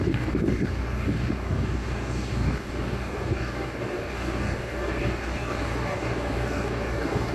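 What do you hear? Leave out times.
Farm tractors towing trailers drive past on a road, their engines running steadily.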